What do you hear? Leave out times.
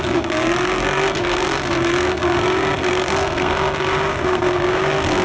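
Car engine revving hard through a burnout, the rear tyres spinning and smoking.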